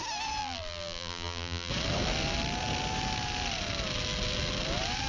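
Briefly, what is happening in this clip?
Brushless motors of a 5-inch FPV racing quadcopter (Scorpion 2205 2350 kV motors on HQ 5x4x3 props) whining in flight, as heard by the onboard camera. The pitch rises and falls with the throttle.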